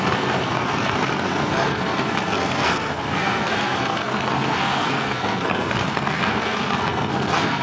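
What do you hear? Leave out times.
Vintage front-engine dragster engines running on nitro at a steady idle, the loud uneven 'cackle' of a Cackle-Fest.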